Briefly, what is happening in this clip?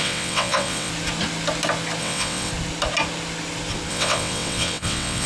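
Metal tools and parts clinking and knocking at irregular intervals during mechanical repair work, several strikes ringing briefly.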